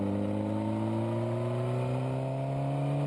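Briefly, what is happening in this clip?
Suzuki GSX-R sport bike's inline-four engine heard onboard: off the throttle with the revs falling and staying low.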